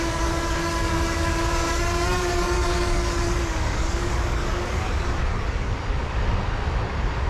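Quadcopter drone's propellers whining steadily as it lifts off, stepping up slightly in pitch about two seconds in, then fading away by about four and a half seconds in. A steady rushing noise runs underneath.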